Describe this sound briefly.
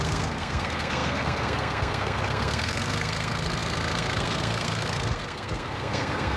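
Air-cooled flat-four engine of a 1970 Volkswagen bus running as the bus rolls along in low gear, its exposed engine revving slightly down and back up a couple of times. It runs on a newly fitted 34 PICT carburetor that is not yet fully tuned.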